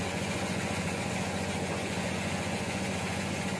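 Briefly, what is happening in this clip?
Vertical band sawmill running steadily as its blade cuts through a log, a constant machine drone with a strong low hum.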